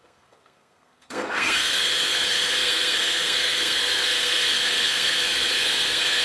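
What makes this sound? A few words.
table saw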